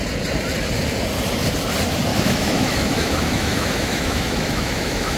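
Ocean waves washing onto the beach, a steady surf rush, with wind buffeting the microphone.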